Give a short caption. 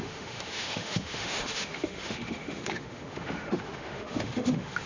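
Scattered knocks, clicks and rattles of gear being handled on a fishing kayak at sea, over a steady wash of water noise.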